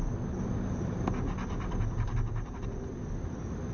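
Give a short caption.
Coin scratching the coating off a paper lottery scratch-off ticket, with runs of short rapid strokes and an occasional sharper click.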